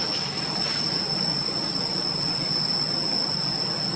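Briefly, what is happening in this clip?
Outdoor background noise: a steady high-pitched whine throughout.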